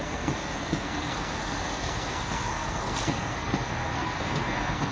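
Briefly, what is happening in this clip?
Diesel multiple-unit trains running through a station platform: a steady engine rumble and wheel noise.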